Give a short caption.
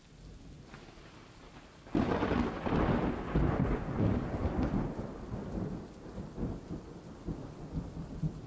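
Thunderstorm: steady rain under rolling thunder.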